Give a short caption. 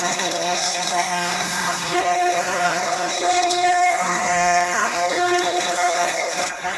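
CNC router's 500 W spindle with a 3 mm end mill running and cutting into a coconut shell: a steady multi-tone whine over a grinding hiss, with some tones shifting pitch now and then as the cut moves.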